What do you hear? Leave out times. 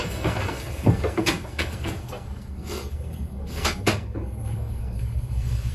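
Elevator car travelling: a steady low hum of the ride with scattered clicks and knocks from the car.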